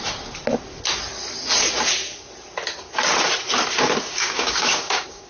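Nitrile-gloved hands rubbing and pressing an adhesive magnet sheet flat onto a 3D-printer bed, handling its paper backing: a string of short, scattered rustles and swipes.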